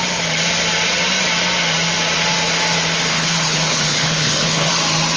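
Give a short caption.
Turbocharged International Harvester super stock pulling tractor's diesel engine running flat out as it drags the weight sled, a loud, steady full-power howl with a strong high-pitched hiss over the engine note.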